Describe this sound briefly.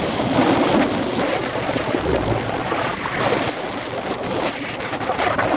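Wind buffeting the microphone of a camera on a moving road bicycle at riding speed: a loud, unsteady rushing rumble.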